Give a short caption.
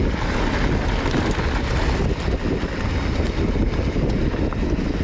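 Wind rushing over a GoPro Hero8's microphone on a moving mountain bike, with the tyres and bike rattling over a loose dirt trail in scattered small clicks.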